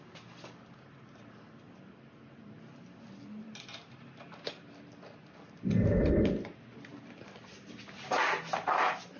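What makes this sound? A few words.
dog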